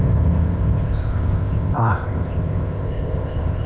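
Outdoor ambience of a steady low rumble, like wind on the microphone, with faint bird chirps. A man gives a short grunt about two seconds in.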